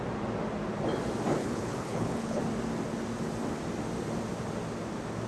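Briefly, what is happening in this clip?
Old New York City subway train pulling out of the station and running away down the track: a loud, steady rumble of wheels on rails.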